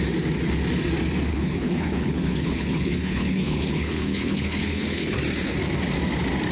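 Small go-kart engines running on the track, a steady low engine drone with no let-up.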